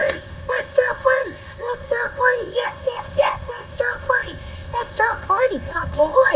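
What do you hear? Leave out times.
Insects trill steadily throughout.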